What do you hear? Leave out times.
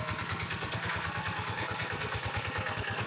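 A hand tractor's single-cylinder diesel engine runs steadily under the work of ploughing a dry rice field, with a fast, even firing beat.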